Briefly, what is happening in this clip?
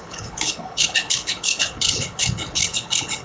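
Scissors snipping through a sheet of A4 paper.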